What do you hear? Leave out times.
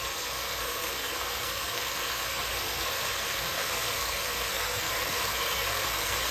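Ground beef with diced onion and bell pepper sizzling in a hot pot: a steady frying hiss that slowly grows a little louder.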